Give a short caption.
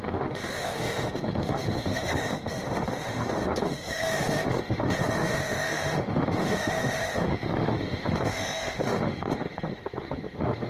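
Motor-driven circular saw blade cutting and grinding a block of rock salt.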